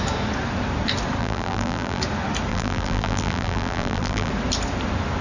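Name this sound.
clicks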